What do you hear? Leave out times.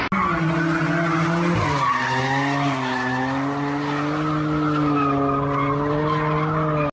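Car engines and tyres across three cut-together clips. First, a BMW 6 Series coupe does a burnout, its engine held at a steady high pitch while the rear tyres spin and squeal.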